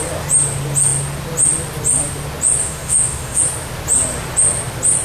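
Insect calling in a steady rhythm: short, high-pitched pulses, about two a second, each the same as the last.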